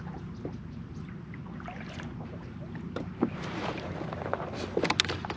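Water lapping against a plastic kayak hull, with wind on the microphone. A few sharp clicks and taps come near the end.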